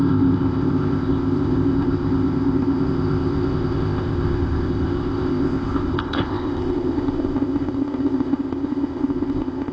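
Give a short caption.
Motorcycle engine running steadily, close to a bike-mounted camera, with a few sharp clicks.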